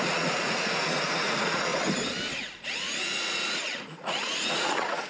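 Cordless drill driving an ice auger, boring a hole through lake ice with a steady grinding whir. In its second half the drill stops and restarts three times, the motor's whine falling and rising each time.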